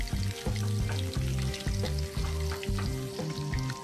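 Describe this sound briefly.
Pieces of fish frying in hot oil in a metal pan, a steady sizzle and crackle.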